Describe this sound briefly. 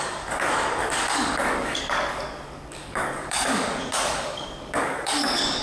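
Table tennis ball clicking off rubber paddles and bouncing on a Donic table in rallies: sharp pocks in quick irregular runs, separated by short pauses between points.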